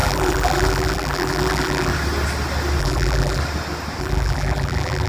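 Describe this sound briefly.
Multi-chime air horn of a Metro-North GE Genesis diesel locomotive.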